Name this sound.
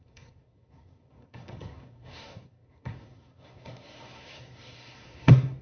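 handling noise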